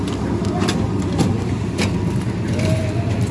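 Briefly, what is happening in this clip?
Engine of a concrete mixer running steadily while concrete is mixed for a beam pour, with a few sharp metallic knocks and clinks at intervals.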